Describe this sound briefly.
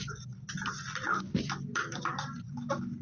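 Light, irregular clicks and taps of a small spoon stirring and knocking inside a plastic toy cup.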